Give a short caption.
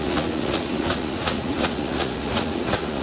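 Industrial paper tuber running at speed: a steady machine noise with a regular rhythmic clatter from its moving parts as the paper web feeds through the rollers.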